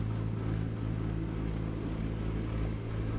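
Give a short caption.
Vintage tractor engine running steadily as the tractor comes along the lane and passes.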